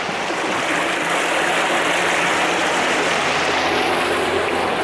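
Water rushing and churning in the wake of a sailboat driven by a homemade electric outboard at full 48-volt power; the water makes most of the noise. A faint steady hum lies underneath.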